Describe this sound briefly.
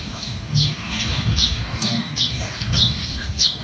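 Small birds chirping in the trees.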